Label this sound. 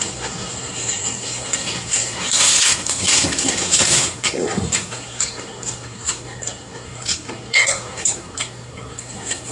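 eating noodles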